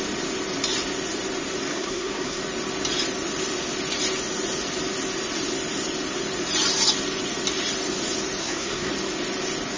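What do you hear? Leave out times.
Fish-head pieces, long beans and tomato with laksa paste sizzling in a non-stick wok while a metal spatula stirs them, with a few sharp scrapes and taps of the spatula against the pan. A steady low hum runs underneath.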